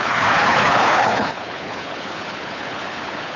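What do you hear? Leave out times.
Ocean surf breaking on a rocky coast below the cliffs, a continuous wash of waves.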